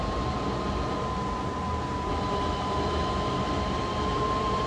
in the metro
captation : C411 PP AKG Vibration Pickup on the Window / Zoom H4n